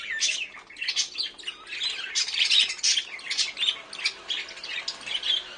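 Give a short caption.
A flock of caged budgerigars chattering.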